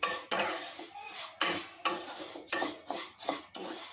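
Wooden spatula stirring and scraping vermicelli around a non-stick frying pan in irregular strokes, over a sizzle of the frying oil as the vermicelli is fried until golden.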